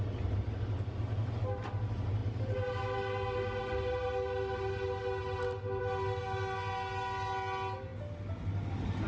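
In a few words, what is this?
train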